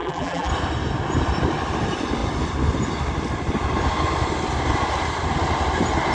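Diesel engine of a loaded ten-wheel dump truck pulling along a dirt haul road: a steady low drone, with a higher whine that comes in about halfway through and stops about a second before the end.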